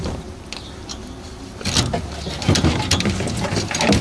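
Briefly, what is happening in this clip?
Young ferret kits wrestling in a wire cage: scuffling and rustling on the bedding with irregular knocks and rattles against the cage.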